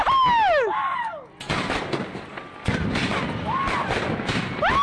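Aerial fireworks going off: a loud whistling shell whose whistle rises and then falls, then sharp bangs and crackling bursts about one and a half and two and a half seconds in, and a second whistle rising and falling near the end.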